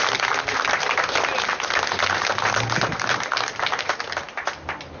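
Audience applauding: many hands clapping, thinning out and fading away near the end.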